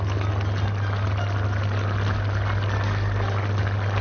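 Pasta in tomato sauce simmering in a pan, with many small irregular bubbling pops over a steady low hum.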